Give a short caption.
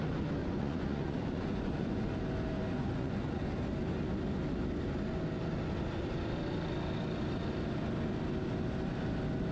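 Adventure motorcycle engine running under way.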